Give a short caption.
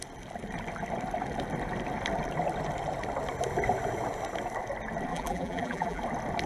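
Underwater ambience picked up by a camera in a dive housing on a coral reef.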